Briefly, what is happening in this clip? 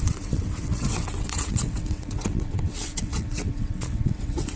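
Cardboard box and plastic packaging rustling and crinkling as items are pulled out of the box by hand, with irregular crackles and taps. A faint steady hum runs underneath.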